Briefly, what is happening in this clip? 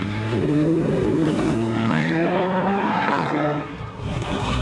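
Car engines revving and accelerating, their pitch rising and falling several times.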